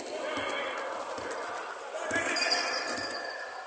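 Basketball game sounds on a hardwood court: irregular thuds of a ball and footsteps on the wooden floor, under faint voices of players across the hall.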